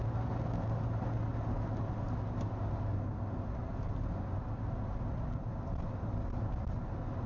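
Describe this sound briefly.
Car driving at road speed: a steady low engine drone over tyre and road noise.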